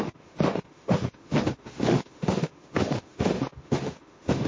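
A steady run of sharp knocks, a little over two a second, evenly spaced.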